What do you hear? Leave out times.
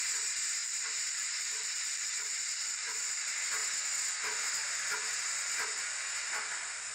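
Zimo sound decoder's steam locomotive sound played through a small ice cube speaker in a model loco.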